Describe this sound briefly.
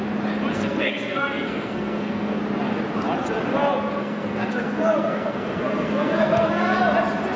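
Spectators and coaches in a gym shouting over one another, many voices overlapping, with a steady low hum underneath.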